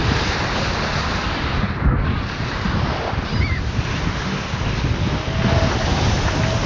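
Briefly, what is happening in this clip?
Ocean surf breaking close to shore and washing up the sand in a steady, loud rush, with wind buffeting the microphone.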